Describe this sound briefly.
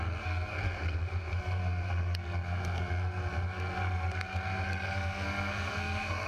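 Mini stock race car's engine heard from inside the car at racing speed.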